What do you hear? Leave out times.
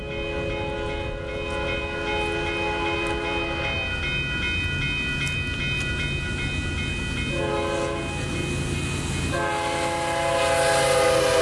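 Union Pacific freight locomotive sounding its multi-chime air horn for a grade crossing.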